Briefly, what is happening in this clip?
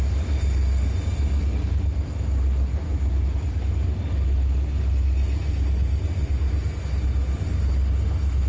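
Train rolling past: a loud, steady heavy rumble with thin high whines held over it.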